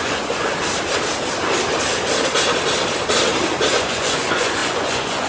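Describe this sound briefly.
Watercolour paintbrush scrubbing over paper on a flip chart.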